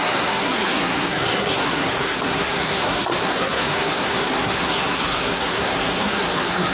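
Steady rushing of a forest creek, with a few light footsteps on the leaf-covered trail about two and a half to three and a half seconds in.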